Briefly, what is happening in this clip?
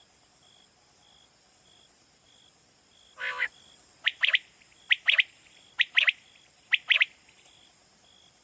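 Common quail calling.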